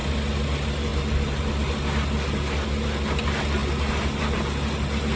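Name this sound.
brush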